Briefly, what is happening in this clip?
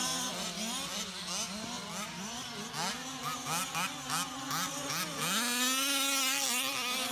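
Small two-stroke petrol engines of several 1/5-scale RC cars revving up and down as they are driven, their pitches overlapping and swelling louder at a few close passes.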